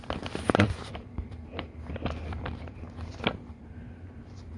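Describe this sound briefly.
Handling noise: scattered soft clicks and knocks over a low rumble.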